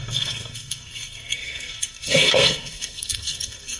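Papery garlic skin rustling as a clove is broken off a garlic bulb by hand, with one sharp crack about two and a half seconds in.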